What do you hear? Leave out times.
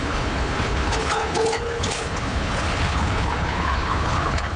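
Metal tongs and cast iron Dutch oven gear being handled: scattered clicks and knocks.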